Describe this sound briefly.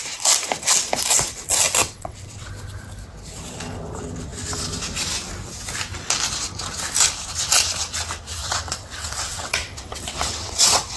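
Paper pages being torn by hand in short, faint rips, with light rustling as the sheets are handled.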